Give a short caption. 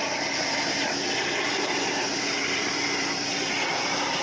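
Plasma cutting machine's torch cutting metal plate: a loud, steady hiss of the plasma arc and air jet, with a steady hum beneath and some crackling.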